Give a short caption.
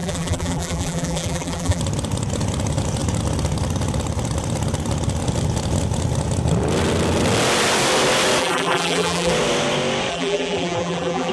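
Nitrous Pro Mod drag cars' big-block V8 engines running loud through a burnout.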